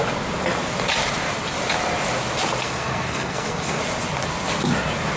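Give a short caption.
X-Acto hobby knife blade scraping stray epoxy off a servo arm.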